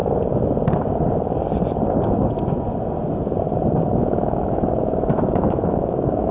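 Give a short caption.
Aerial fireworks bursting in quick succession, many sharp bangs and crackles over a steady low rush of wind buffeting the microphone.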